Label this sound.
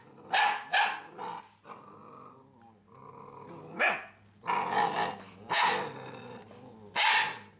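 dog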